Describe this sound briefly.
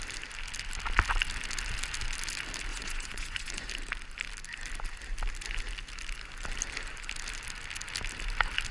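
Snowboard sliding downhill over snow: a steady hiss of the base and edges on the snow.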